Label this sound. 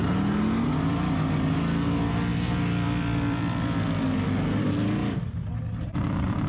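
race car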